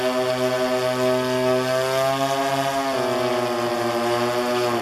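The giant-scale B-24 model's DLE-20 two-stroke gas engines running steadily on the test stand, throttled down to a lower speed about three seconds in, then shut off near the end, the pitch falling fast as they spin down.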